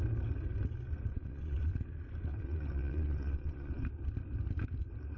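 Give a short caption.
Loud, steady low rumble of wind buffeting a bicycle-mounted action camera's microphone as the bike rolls along, mixed with tyre noise over cracked asphalt.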